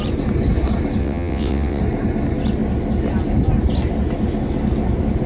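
A steady low rumble, with small birds chirping briefly every second or so over it.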